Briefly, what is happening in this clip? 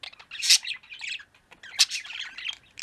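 Pet budgies (budgerigars) chattering: a continuous warble with frequent sharp chirps and trills.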